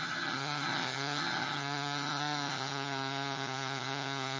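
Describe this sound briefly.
A small two-stroke chainsaw revving up and cutting into a tree trunk for the back cut, its pitch wavering under load.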